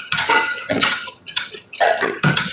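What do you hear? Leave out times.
Wet eating sounds from a hand-eaten meal: fingers squishing and mixing rice and curry on a plate, and lips smacking while chewing, in short irregular clicks and squelches.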